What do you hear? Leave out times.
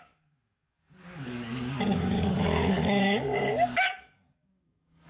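Siberian husky growling and snarling in three bouts with wavering, rising yowls, each bout ending in a short sharp bark: a dog guarding its food bowl.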